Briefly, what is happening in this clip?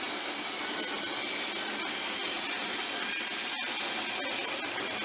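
Märklin HO model train running on the track: the steady whir of the locomotive's electric motor and the rattle of its wheels over the rails, unbroken throughout.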